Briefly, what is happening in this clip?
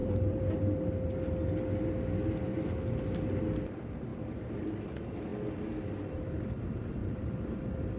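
Supermarket ambience.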